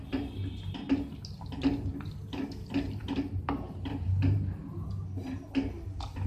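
Wooden spatula stirring gram flour into hot water in a pan: irregular knocks and scrapes against the pan, a few each second, with wet sloshing of the thickening batter. The brisk stirring keeps the besan from forming lumps.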